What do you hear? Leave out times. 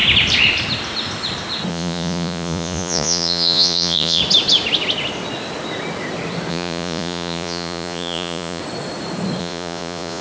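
Songbirds singing: several separate songs.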